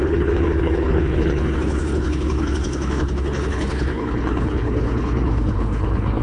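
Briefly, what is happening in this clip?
Yamaha three-carburettor outboard motor being started: a few short cranking attempts.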